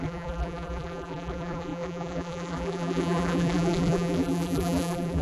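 Small ocean waves breaking against a large seaside rock and washing up the sand. The surf rushes steadily, then swells to its loudest about three and a half seconds in and ends in a hissing wash of foam.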